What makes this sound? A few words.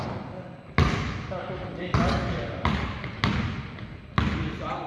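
basketball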